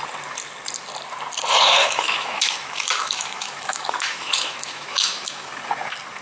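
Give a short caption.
Close-up eating sounds: a person chewing and slurping Samyang fire noodles.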